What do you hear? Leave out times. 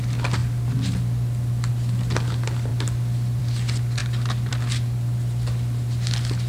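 Thin Bible pages being leafed through.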